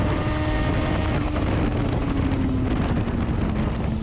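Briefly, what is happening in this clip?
Motorcycle engine heard onboard at track speed over a heavy rush of wind.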